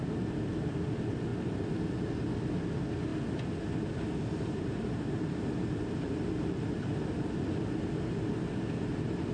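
Steady cabin roar of a Boeing 777-300ER climbing after takeoff, heard from a window seat over the wing: its GE90 jet engines at climb power, a dense even rush weighted heavily to the low end.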